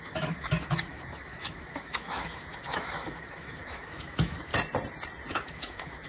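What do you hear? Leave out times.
Close-miked eating: chopsticks clicking against a porcelain bowl while a person shovels in rice and stir-fried vegetables, with chewing and lip-smacking, in irregular bursts of clicks.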